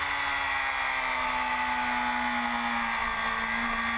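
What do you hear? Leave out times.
Honda CBR1000RR's inline-four engine through a full Akrapovic exhaust, running hard on a race track.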